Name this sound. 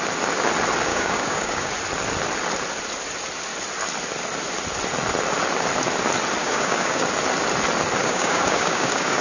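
rain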